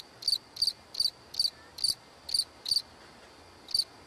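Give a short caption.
Cricket chirping.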